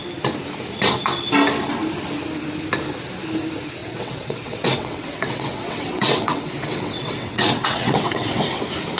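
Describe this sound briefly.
A long-handled metal ladle scraping and clanking against a wok as chicken is stir-fried in sauce, over a steady frying sizzle.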